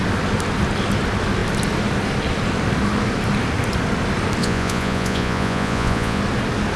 Silent Valley tunnel
Water Drops recording
Newry and Mourne, UK, 25 April 2010